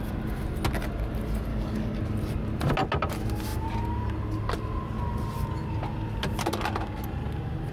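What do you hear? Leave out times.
A person diving headfirst into the water from a sailboat's bow.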